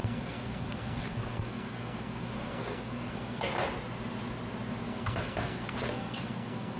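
Kitchen work sounds: a brief scrape and a few light knocks and clicks of utensils or containers being handled, over a steady low hum of kitchen machinery.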